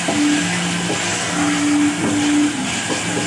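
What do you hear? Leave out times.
Mutton and onions sizzling as they fry in a pressure cooker while being stirred with a wooden spatula.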